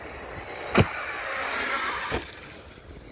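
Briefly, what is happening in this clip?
Arrma Kraton 8S RC truck's brushless motor and tyres running across sand.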